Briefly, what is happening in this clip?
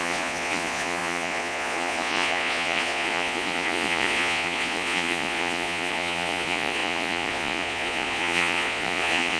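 Shallow rocky stream rushing and gurgling over stones and a small cascade, a steady wash of running water.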